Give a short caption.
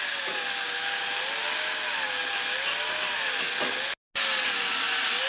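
Corded electric chainsaw cutting into a solid wooden block.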